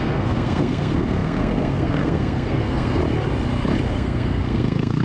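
Yamaha YZ450F dirt bike's four-stroke single-cylinder engine running under load, its revs rising and falling with the throttle.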